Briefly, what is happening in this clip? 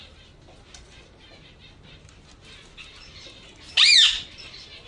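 Caged birds calling.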